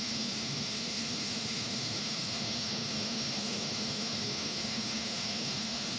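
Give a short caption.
Sawmill's large vertical band saw running steadily: an even hum under a strong, unbroken high-pitched hiss.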